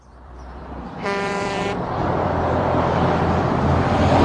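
A large vehicle approaching and growing steadily louder, its engine rumbling, with a single horn blast lasting under a second about a second in.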